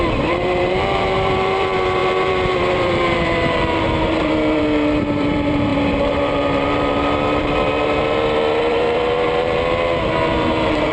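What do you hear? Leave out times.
A 2007 Yamaha R6's inline-four engine running at high revs, heard onboard at speed. The pitch rises and falls with throttle and gear changes.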